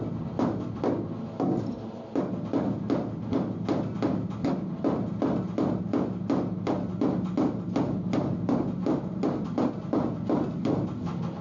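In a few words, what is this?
body hammer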